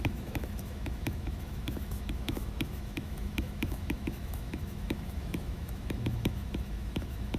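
Stylus tapping and ticking against a tablet's glass screen during handwriting: faint, irregular light ticks a few times a second, over a faint steady hum.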